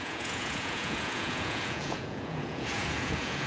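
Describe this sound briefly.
Cotton machine running with a steady mechanical noise while raw seed cotton is fed onto its perforated metal screen.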